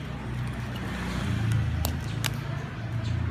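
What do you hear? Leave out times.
A raw crab being handled and pried apart on a wooden cutting board: a few sharp clicks and knocks of shell and board.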